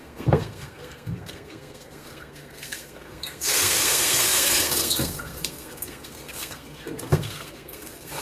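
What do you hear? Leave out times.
Knife chopping tomato and green onions on a cutting board: irregular single knocks and short runs of chops over a steady low hum.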